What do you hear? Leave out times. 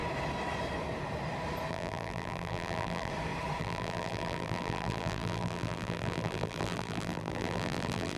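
Covered hopper cars of a freight train rolling past at speed: a steady rumble and rattle of wheels on rail.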